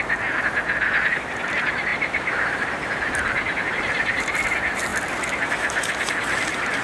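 A chorus of frogs croaking together: many overlapping calls in a continuous, rapid rattling.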